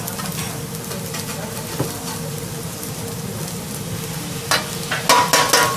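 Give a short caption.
Rice sizzling in butter on a hot teppanyaki griddle while steel spatulas scrape and clack against the plate, working the rice with many short sharp strikes.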